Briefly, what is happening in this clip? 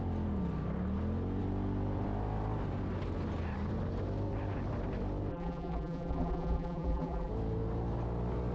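UTV engine running hard while driving over sand, with wind buffeting the microphone.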